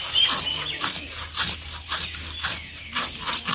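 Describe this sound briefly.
Scales being scraped off a taki (spotted snakehead) fish against a serrated boti blade.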